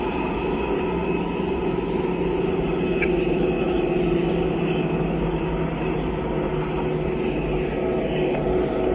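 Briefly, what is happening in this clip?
Steady engine drone with a faint hum.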